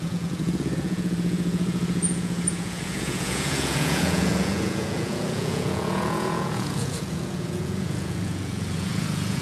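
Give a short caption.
Street traffic: a steady engine hum with cars and motorcycles passing one after another.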